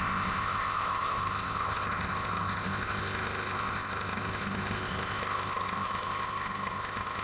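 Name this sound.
paramotor engine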